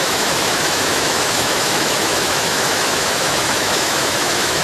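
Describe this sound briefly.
Heavy rain falling steadily: a dense, even hiss with no breaks or thunder.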